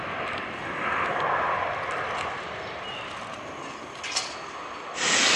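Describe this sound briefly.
Twin turbofan jet engines of an Embraer E-99 early-warning aircraft running on the runway.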